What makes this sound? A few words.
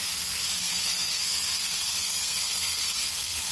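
running water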